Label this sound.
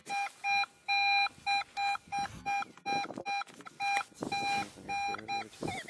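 metal detector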